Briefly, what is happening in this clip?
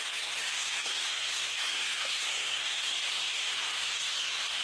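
A large flock of birds packed into the treetops, many calling at once in a steady, dense high chatter.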